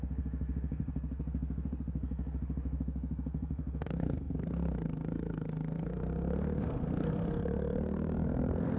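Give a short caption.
2020 Suzuki DR-Z400S single-cylinder four-stroke engine running through an unbaffled MRD Z-Pro exhaust, warmed up, as the bike pulls away and accelerates in rising sweeps of pitch.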